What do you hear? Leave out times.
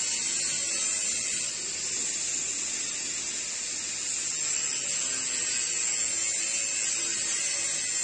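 Angle grinder running under load, its disc grinding a steel pipe with a steady high whine and grinding hiss.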